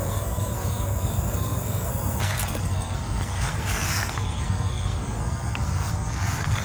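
Outdoor garden ambience: a steady low hum underneath, with short, high, falling chirps repeating every second or so from about two seconds in, and a few soft rustles.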